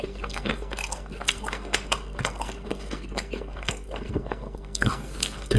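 Close-miked chewing of a mouthful of chicken burger, with irregular crunches and mouth clicks from the breaded chicken and bun.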